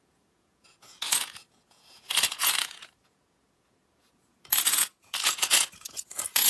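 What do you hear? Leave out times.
Old Philippine peso coins clinking and jingling against each other as a hand rummages through a pile of them in a wooden box. The clinking comes in several short bursts.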